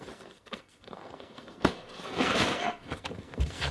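Cardboard product box being handled and opened: a sharp tap a little before halfway, then about a second of cardboard scraping and rustling as the lid comes off, with a few soft knocks near the end.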